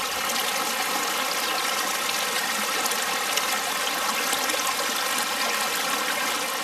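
Steady rush of running water, fading out near the end.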